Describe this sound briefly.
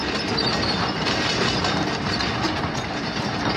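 Hitachi ZX210LC-3 hydraulic excavator travelling on its steel tracks: the diesel engine running under a steady clanking and clicking of the track chains.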